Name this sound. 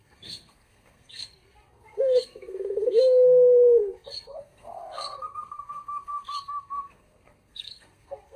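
dove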